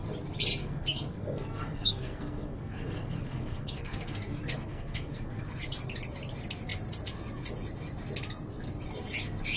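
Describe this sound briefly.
Lovebirds chirping.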